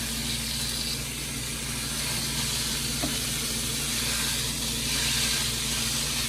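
Raw ground chorizo sizzling steadily in a hot skillet as pieces are pressed into the pan by hand.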